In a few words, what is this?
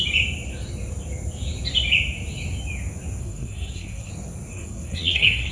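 bird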